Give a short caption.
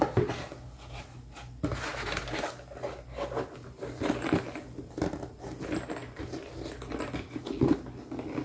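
Handling noise from a semi-rigid camera carrying case being closed and turned over in the hands: irregular rustling and scraping with several sharp knocks.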